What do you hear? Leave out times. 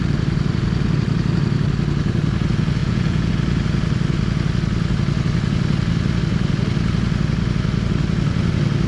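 Motorcycle running at a steady pace, a loud, even engine rumble with no change in pitch.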